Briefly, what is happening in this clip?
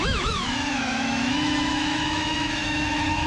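Ducted propellers and brushless motors of a GEPRC CineLog35 cinewhoop whining steadily in flight.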